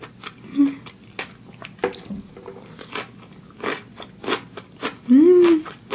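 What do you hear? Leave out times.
A person chewing and biting sauced mushrooms, with a steady run of small wet mouth clicks and crunches.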